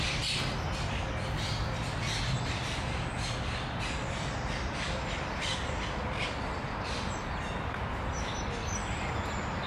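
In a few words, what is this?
bird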